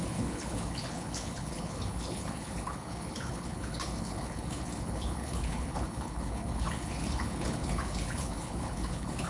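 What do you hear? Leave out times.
Kitchen tap running in a thin steady stream, water splashing over hands and dripping into a basin of water as eggs are scrubbed with a sponge, with a few brief clicks and splashes.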